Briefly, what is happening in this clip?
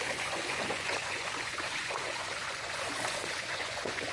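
Light rain falling.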